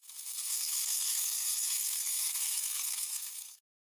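A high, fizzing hiss of noise for a logo intro. It fades in quickly and cuts off suddenly just before the end.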